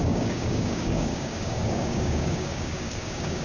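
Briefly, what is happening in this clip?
Thunder rolling over steady rain.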